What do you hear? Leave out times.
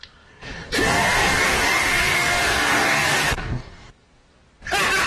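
A man's high-pitched, shrieking laugh, boosted until it distorts harshly.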